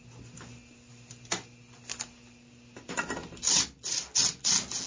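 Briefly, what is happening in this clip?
Exhaust manifold bolts being fitted to the cylinder head and snugged down.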